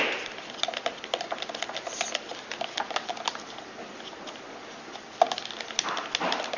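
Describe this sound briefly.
A stirring utensil scraping and clicking against the sides and bottom of a clear cup as a glue-and-water slime base is stirred. The clicks come quickly and unevenly.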